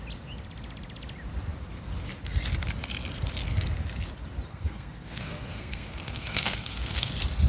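Wind gusting through trees, rustling the leaves in waves that grow stronger after the first couple of seconds, over a low rumble of wind on the microphone. A bird gives a short rapid trill near the start and a few faint chirps midway.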